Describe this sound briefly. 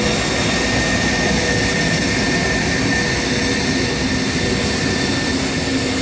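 ÖBB class 1144 electric locomotive and its CityShuttle coaches rolling past on a shunting move.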